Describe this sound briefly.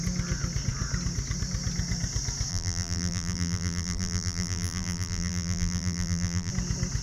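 Vehicle engine idling with an even, rapid low chugging, a steady high-pitched hiss above it.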